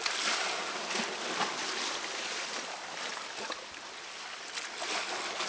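Sea surf washing against the rocks, a steady rushing noise, with a few faint clicks over it.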